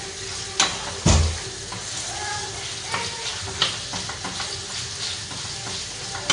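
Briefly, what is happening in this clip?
Small pieces of chicken breast and onion sizzling in a frying pan while a wooden spoon stirs them, scraping and tapping against the pan.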